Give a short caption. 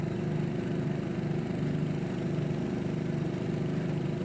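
Small engine running steadily at one constant speed, with a fast, even pulsing drone and no change in pitch.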